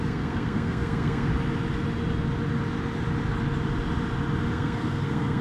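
Steady engine hum from the idling Uragan multiple rocket launcher trucks: a constant low drone with a steady higher tone over it.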